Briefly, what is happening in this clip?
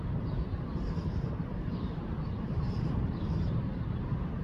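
A steady low rumble of outdoor vehicle noise, without clear engine tones, that swells and eases a little.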